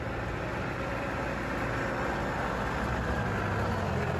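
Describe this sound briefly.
Diesel engine of a Stocka 3060 forklift running as the forklift drives.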